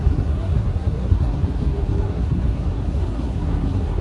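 Wind buffeting the microphone on an open upper deck: an uneven low rumble with a faint hiss above it.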